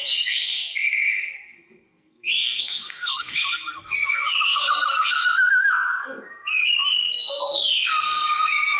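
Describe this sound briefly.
Caged kepodang coklat (brown oriole) singing loud, varied whistled phrases in the energetic 'aggressive' style, with fast runs of repeated rising notes.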